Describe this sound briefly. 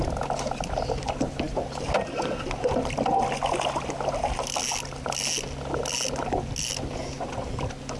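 A fishing reel being cranked with rapid mechanical clicking as a hooked fish is reeled in to the net, over the steady hum of the boat's motor.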